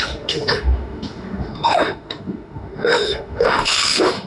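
Close-miked eating sounds: chewing and crunching of fried food with wet mouth smacks, in short irregular bursts, densest and loudest about three to four seconds in.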